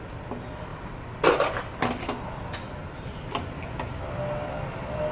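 Metal clips clicking and clattering as they are handled and fitted onto a bicycle reflector strip on a wooden table. The loudest click comes about one and a half seconds in, with a few lighter ones after it.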